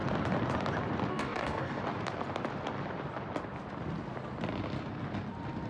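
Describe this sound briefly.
Fireworks display.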